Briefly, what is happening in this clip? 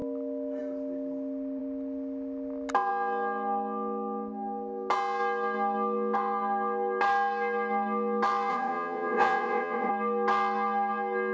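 Swinging bronze church bell.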